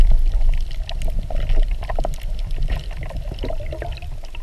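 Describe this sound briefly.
Muffled underwater sound of a snorkeler swimming.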